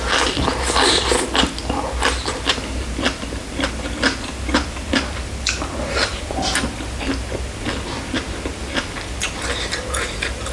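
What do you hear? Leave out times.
Close-miked chewing and biting of green papaya salad and crisp raw vegetable stems, with many short crisp crunches throughout.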